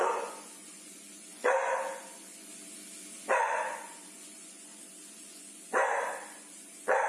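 Dog barking: five loud single barks, each sharp at the start and fading quickly, unevenly spaced with the last two closer together. Alert barking at something outside the gate.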